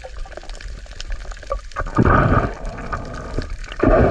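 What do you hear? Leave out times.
Underwater sound of a freediver's camera: water sloshing and gurgling around it.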